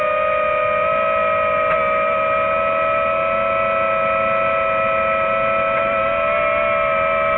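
Quadcopter drone's electric motors and propellers whining steadily, heard through the drone's own onboard camera, with the pitch edging up slightly near the end.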